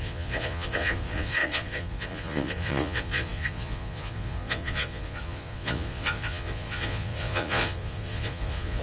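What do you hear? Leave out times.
Screwdriver backing screws out of the side plate of a long-arm quilting machine: scattered small clicks, ticks and scrapes of the tip in the screw heads and of the loosening screws, over a low steady hum.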